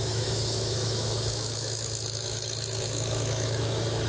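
Steady drone of aircraft engines in a formation flypast: an F-35A's jet engine together with two piston-engined propeller fighters, a constant low hum under an even jet hiss.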